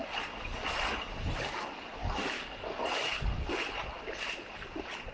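Water splashing in a steady rhythm, about one splash every two-thirds of a second, with low gusts of wind on the microphone.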